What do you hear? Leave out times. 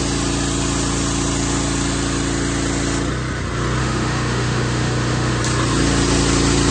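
Small gas engine of a direct-drive pressure washer running steadily, with water hissing from the spray wand.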